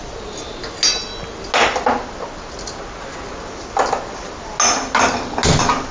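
Metal clinks and knocks of an empty metal kadai being set down and shifted on a gas stove's burner grate, about eight in all. One about half a second in rings briefly, and the loudest knocks fall near one and a half, four and a half and five and a half seconds in.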